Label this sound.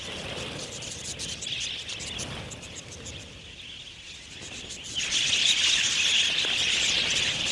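budgerigar flock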